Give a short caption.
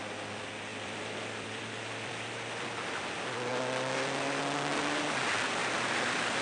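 Motorcycle engine under way, heard from a camera on the bike with wind rushing past.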